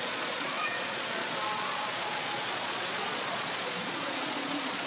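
A steady, even rushing hiss of the kind falling water makes, with faint voices underneath.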